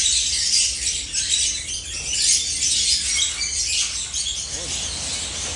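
A flock of peach-faced lovebirds chattering, with many shrill chirps overlapping and easing off a little near the end.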